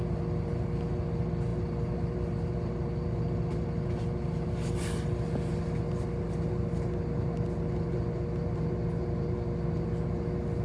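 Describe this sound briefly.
City bus driving, heard from inside the cabin.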